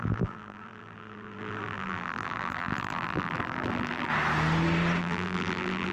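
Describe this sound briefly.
Chorus of periodical cicadas.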